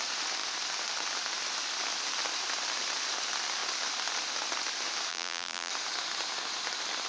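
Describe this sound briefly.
Steady hiss of heavy rain and muddy water running down a fresh landslide slope, with a few faint drop ticks.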